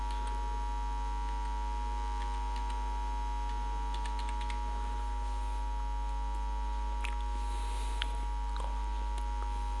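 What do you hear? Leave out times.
Steady electrical mains hum, with faint scattered clicks of a computer keyboard being typed on.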